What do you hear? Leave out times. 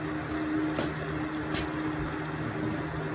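Steady hum of a small electric motor running.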